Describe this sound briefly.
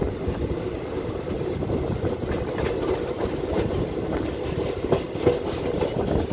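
Passenger express train running at speed, heard from an open coach door: steady wheel and rail rumble with clickety-clack over the joints.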